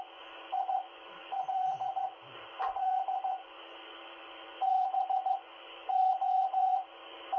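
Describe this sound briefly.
Morse code (CW) practice sent over an FM 2-meter amateur repeater and heard through a handheld transceiver's speaker. A single steady tone is keyed in dots and dashes, in short letter groups with pauses between them, over constant receiver hiss.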